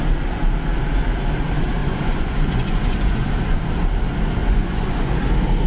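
Car road noise heard inside the cabin while driving: a steady low rumble of engine and tyres on wet road.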